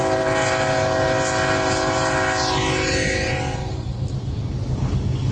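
BNSF diesel freight locomotive's multi-chime air horn sounding one long blast of about four seconds: a chord of several steady notes that starts sharply and cuts off. Underneath, the lead locomotives' diesel engines keep up a steady low rumble.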